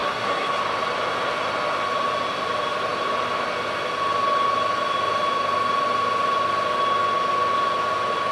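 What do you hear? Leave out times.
A large car ferry's machinery running as the ship comes alongside: a steady mechanical drone with a constant high whine over a low, even throb.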